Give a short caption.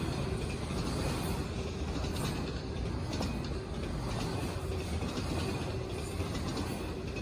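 Double-stack intermodal freight cars rolling past close by: a steady, loud rumble of steel wheels on rail, with irregular wheel clicks over the joints.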